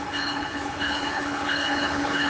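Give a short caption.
BNSF double-stack freight train approaching.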